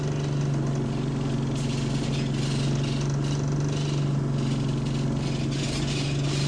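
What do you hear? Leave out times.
Bus engine running steadily, heard from inside the passenger saloon, with intermittent rattling over the hum from a loose exhaust.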